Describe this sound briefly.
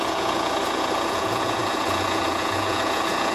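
Vehicle engine running.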